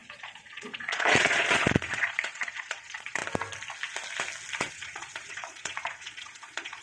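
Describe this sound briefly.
Mustard seeds spluttering in hot oil in a small tadka pan, first a few sharp pops.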